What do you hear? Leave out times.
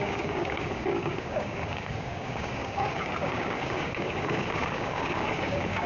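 A rooster crowing faintly.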